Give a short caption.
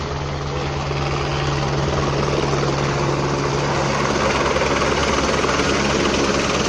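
Single-engine light helicopter coming in to land, hovering low over the helipad. Its rotor and engine noise grows steadily louder over a steady low hum.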